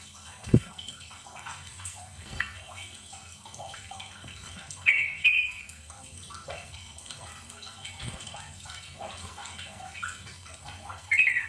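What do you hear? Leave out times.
Yellow-vented bulbul (trucukan) calling: about eight short, clear notes at irregular intervals, over a constant trickling, water-like noise.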